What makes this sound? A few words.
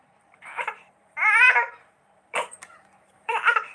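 baby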